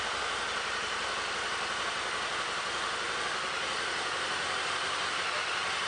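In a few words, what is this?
motorcycle engine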